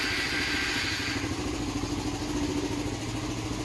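Suzuki Raider 150's single-cylinder four-stroke engine idling steadily, just started by the alarm's remote start with the bike in neutral. A higher hiss over the engine fades out about one and a half seconds in.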